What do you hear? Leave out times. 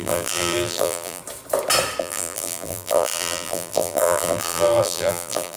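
A utensil knocking and scraping against a stainless steel mixing bowl while cookie-dough ingredients are stirred by hand.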